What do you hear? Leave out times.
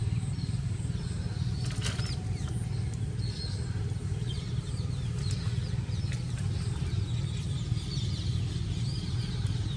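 Steady low hum of background noise, with faint high chirps scattered through it and a few soft clicks.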